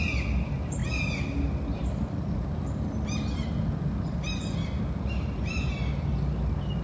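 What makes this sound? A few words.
songbird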